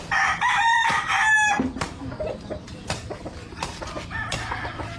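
A rooster crows once near the start, one crow of about a second and a half broken into three parts. Scattered sharp knocks sound throughout.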